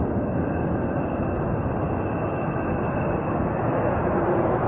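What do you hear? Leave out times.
Military jet engines at takeoff power as fighters roll down the runway, a loud, steady jet roar.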